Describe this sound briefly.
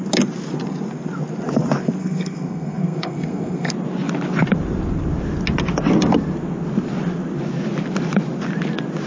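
Scattered sharp clicks and knocks, as of fishing gear being handled on a kayak, over a steady low hum.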